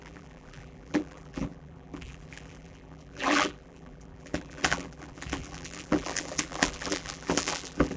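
Plastic shrink wrap being torn and crinkled off a cardboard mini-helmet box. After a few knocks, the tearing is loudest about three and a half seconds in, then goes on as a run of rapid crackles.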